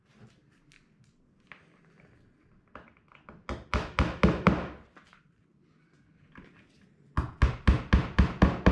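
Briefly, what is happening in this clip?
Hammer tapping fittings into a pressed-wood flat-pack cabinet panel.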